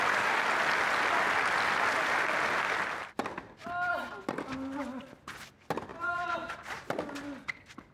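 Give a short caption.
Tennis rallies on a clay court.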